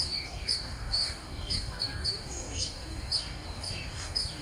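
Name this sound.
bird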